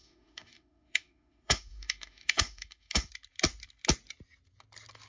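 CO2-powered airsoft pistol firing about five sharp shots in quick succession, roughly half a second apart, after a couple of lighter clicks.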